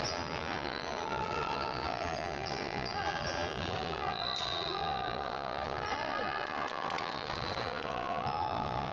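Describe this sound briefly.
Basketball game in play on a hardwood gym floor.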